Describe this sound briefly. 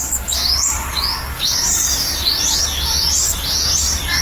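Small birds chirping without a break.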